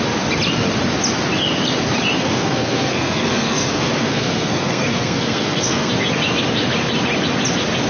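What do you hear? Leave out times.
Birds chirping over a steady background hiss.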